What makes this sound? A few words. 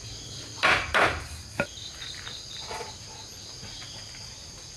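hammer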